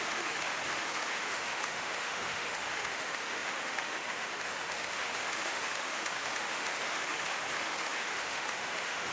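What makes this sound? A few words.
applause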